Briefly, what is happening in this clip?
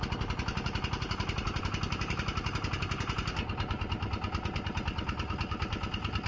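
Small boat's engine running steadily with rapid, even firing pulses.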